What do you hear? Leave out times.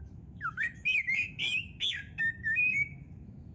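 Oriental magpie-robin (kacer) singing.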